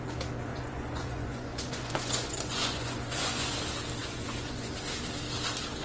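Close-miked chewing and small wet mouth sounds of people eating burgers, with soft crackles of paper wrappers and napkins, busiest about one and a half to two and a half seconds in, over a steady low electrical hum.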